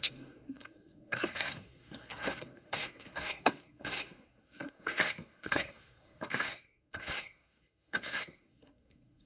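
Blacksmith's tongs working a red-hot low-carbon steel bar clamped in a vise, twisting it: a sharp click, then a run of about ten short metallic scrapes and clanks as the tongs grip and turn the bar.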